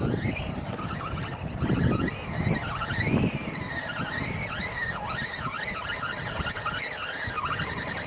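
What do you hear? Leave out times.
Brushless electric motor of a 1/5-scale RC car whining, rising and falling in pitch again and again as the throttle is worked.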